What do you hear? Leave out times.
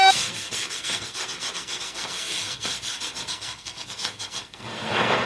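Router motor in a router table running with a steady high whine.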